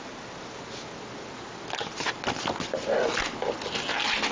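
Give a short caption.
Paper handling: a printed booklet rustling as its pages are leafed through.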